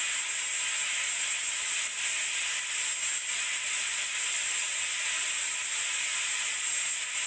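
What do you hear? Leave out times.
Engine-room machinery of a ship running, a loud, steady hissing noise with a thin high whine and no breaks.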